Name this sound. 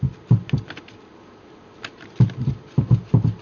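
optical sound system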